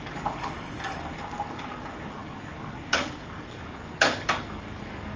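Engine oil trickling from a Suzuki VanVan RV200 into a metal drain pan, with three sharp metallic clinks about two and a half seconds in, the last two close together.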